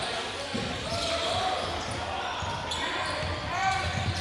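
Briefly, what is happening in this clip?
Indoor youth basketball game in a reverberant gym.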